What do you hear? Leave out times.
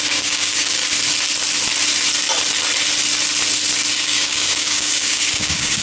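Pork fillet rolls searing in hot oil in a stainless steel frying pan, sizzling steadily as they are turned.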